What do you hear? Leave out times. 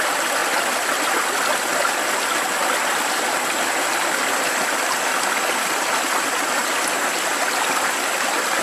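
Mountain river flowing steadily over rocks and small cascades: a continuous, even rush of water.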